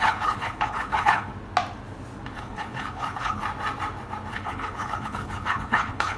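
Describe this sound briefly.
Steel palette knife scraping and dabbing acrylic paint across the painting's surface in runs of quick repeated strokes with short pauses between them.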